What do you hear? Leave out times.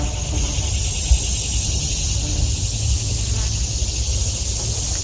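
Steady, high-pitched chorus of insects buzzing in the background, with a few faint taps.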